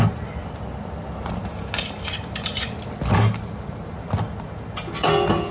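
Metal ladle knocking and clinking against a cooking pot a few times while handling brinjal pieces in the gravy, the loudest knock a little past halfway.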